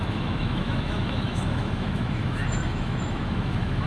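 Steady low outdoor background rumble of distant traffic.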